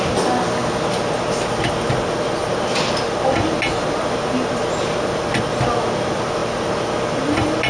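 Automated switch tester running with a steady hum, and a handful of sharp, irregular clicks as switches are actuated, the loudest about four seconds in and near the end.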